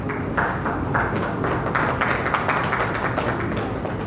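Audience applauding, a dense patter of clapping that starts about half a second in and eases off near the end.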